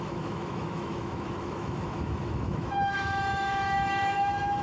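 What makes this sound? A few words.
train horn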